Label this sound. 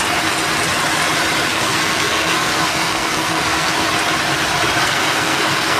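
stir-fry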